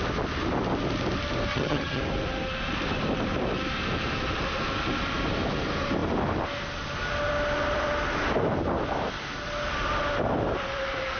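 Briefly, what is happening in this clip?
Electric scooter's hub motors whining under heavy wind rush on the microphone.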